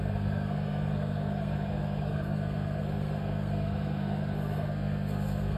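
Steady low hum with a faint hiss over it; no handling clicks or knocks stand out.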